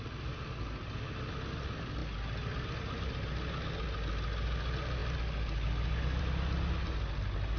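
Old pickup truck's engine pulling steadily in four-wheel low on a steep, rough climb, a low drone that grows louder partway through.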